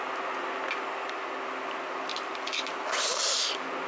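Dachshund biting the thin wooden play stick, its teeth scraping the wood in one short rasp about three seconds in, with a few light clicks just before.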